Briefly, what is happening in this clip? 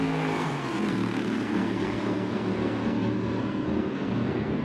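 Super Race 6,200 cc V8 stock car engine at full throttle.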